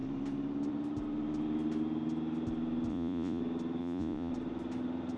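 Honda CBR650F's inline-four engine running at a steady cruise in second gear, its note holding an even pitch.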